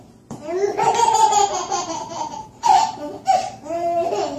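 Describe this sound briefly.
A baby laughing in several high-pitched bouts, with short gaps between them.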